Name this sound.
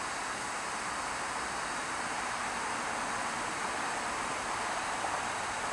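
background noise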